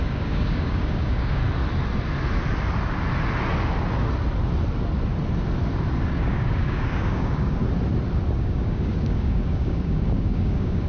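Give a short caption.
Wind buffeting the microphone of a camera riding along on a bicycle: a loud, steady low rumble.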